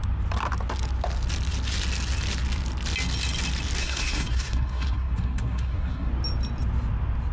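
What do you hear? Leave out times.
Cardboard box and packaging of a new camera tripod or gimbal being opened and handled: scattered clicks and cracks.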